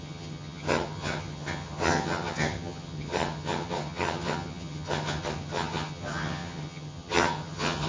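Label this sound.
canvas strokes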